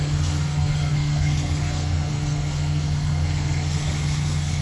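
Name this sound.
outboard engine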